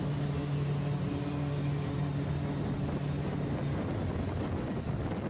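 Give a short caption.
A C-2A Greyhound's turboprop engines running, a steady loud drone with a low hum.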